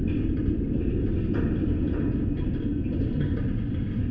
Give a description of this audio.
contact microphones on a fence